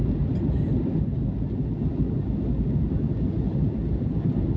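Steady low rumble of jet engine and airflow noise heard inside the cabin of an Airbus A320-family airliner in flight.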